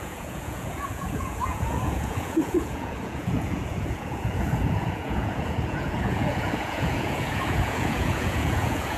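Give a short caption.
Ocean surf breaking and washing over the shallow beach, a steady rush, with wind buffeting the microphone.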